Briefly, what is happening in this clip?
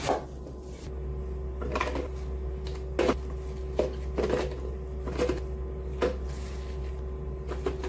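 A kitchen knife slices through a red onion onto a wooden cutting board.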